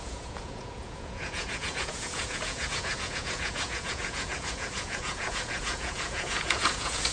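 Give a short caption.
Hand saw cutting through a wooden branch overhead.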